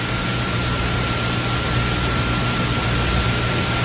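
Steady hiss and low hum of an old recording of military radio traffic between transmissions, with a faint constant high tone running through it and a brief click just after the start.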